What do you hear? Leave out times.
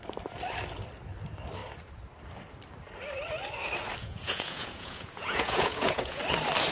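Electric motor and gear whine of RC scale crawlers driving over logs and dry leaves, a thin wavering whine rising and falling with the throttle, mixed with crunching leaves and footsteps.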